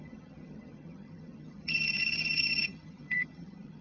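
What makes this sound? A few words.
phone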